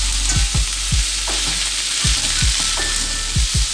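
Chopped salted mustard greens with garlic and shallots sizzling in hot oil in a metal wok, with a steady hiss. A metal spatula scrapes and turns them against the wok in about seven irregular strokes.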